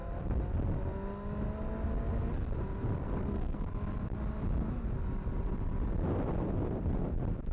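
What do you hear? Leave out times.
An inline-four sport bike accelerating hard through the gears. The engine note climbs and drops back at each upshift, three or so times.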